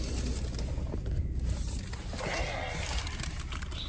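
Steady low rumble inside a car cabin, with rustling and knocking handling noise as the phone is picked up and swung around.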